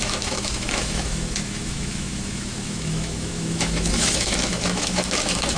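Plastic bag of shredded cheese crinkling as it is handled and cheese is pulled out, a run of rapid crackles at the start and again from about four seconds in, quieter between.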